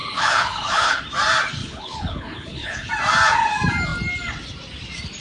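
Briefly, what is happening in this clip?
Birds calling in an aviary.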